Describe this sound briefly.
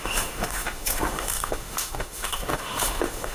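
Close-up eating sounds: chewing and wet mouth clicks, with fingers squishing and mixing rice and curry against a banana leaf. It is a dense run of short, sharp clicks and smacks.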